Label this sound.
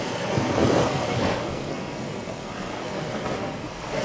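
noise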